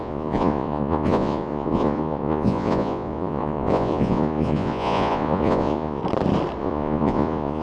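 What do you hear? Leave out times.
Fireworks going off overhead.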